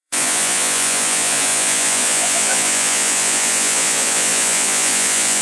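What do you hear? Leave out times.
Yeh Hoo waterfall pouring into a rocky stream: a steady, loud rush of falling and flowing water.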